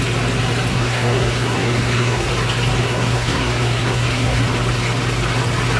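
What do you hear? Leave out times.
Water running and splashing steadily into a fish pond, as from a filter return, with a low steady hum underneath.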